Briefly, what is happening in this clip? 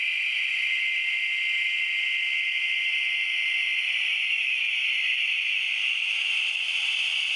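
LokSound v4 sound decoder in an HO-scale Great Northern W-1 electric locomotive model playing its electric-locomotive running sound through the model's small speaker.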